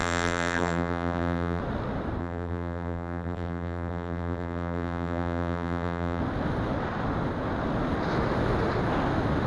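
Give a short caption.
Electric motor and propeller of a Wing Wing Z-84 flying wing, heard from its onboard keychain camera, running with a high pitched whine that changes with throttle. The pitch drops a little, rises again.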